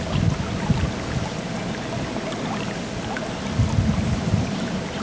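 Low, uneven rumbles of wind buffeting the microphone, strongest at the start and again about three and a half seconds in.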